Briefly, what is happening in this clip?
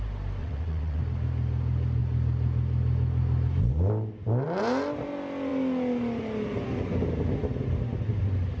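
Ford Mustang's 3.7-litre V6 exhaust through a Rev9 aftermarket axle-back.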